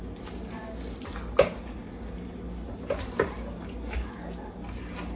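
Silicone spatula stirring beef and vegetables in an electric wok, with a few soft knocks of the spatula against the pan over a faint steady hiss.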